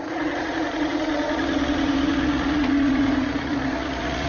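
Hydraulic power pack of Smiths Industries level-crossing barriers humming steadily as it raises the barriers, its pitch sinking slowly; it stops near the end. A car's engine pulls away and crosses the tracks, loudest about three seconds in.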